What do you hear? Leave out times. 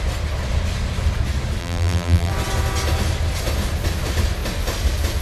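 Loaded covered hopper cars of a grain train rolling past.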